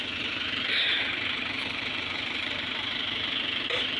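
Farm tractor engine idling steadily, swelling briefly about a second in, with two sharp knocks near the end.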